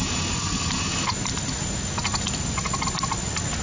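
Macaque eating a ripe mango: scattered small wet clicks and smacks of biting and chewing, with one sharper click a little after three seconds. A steady high-pitched whine runs underneath.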